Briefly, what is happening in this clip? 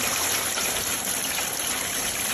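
Water from a garden hose running off a roof and splashing into a metal rain gutter: a steady, even rush of flowing water.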